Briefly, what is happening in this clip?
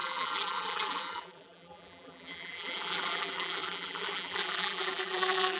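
A parting tool cutting into a spinning blackheart sassafras blank on a wood lathe: a rasping scrape in three spells.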